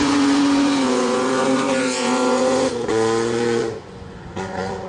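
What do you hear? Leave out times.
BMW M3 E36 rally cars' straight-six engines at full throttle on gravel stages, revving hard with the pitch climbing and dropping again and again through gear changes and lifts.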